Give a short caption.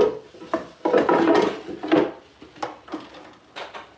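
Irregular knocks, clatter and short scrapes of a wooden drawer and hand tools being handled on a workbench.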